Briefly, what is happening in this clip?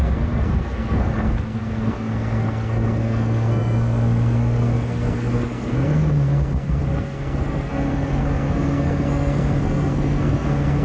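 Turbocharged NB Mazda Miata's built 1.8-litre BP four-cylinder (Garrett GTX2867R turbo), heard from inside the cabin.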